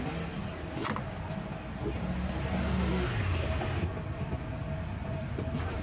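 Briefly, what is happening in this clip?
Low rumble of passing street traffic.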